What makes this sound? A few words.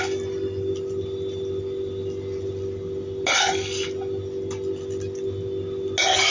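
spoon and pan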